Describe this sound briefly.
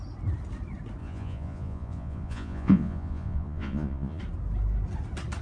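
Tippler pigeons' wings flapping and clapping repeatedly as the birds take off from and land around the loft.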